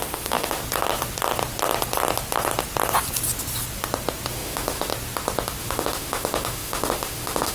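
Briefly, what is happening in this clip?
Long fingernails tapping and scratching rapidly on the cardboard box of a makeup palette, a dense run of quick light clicks that comes and goes in busier spells.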